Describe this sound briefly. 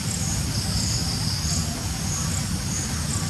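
Insects chirping in a steady, high, pulsing chorus.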